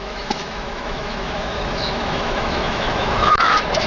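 Steady insect buzzing in a garden ambience, growing slowly louder, with a brief brighter sound near the end.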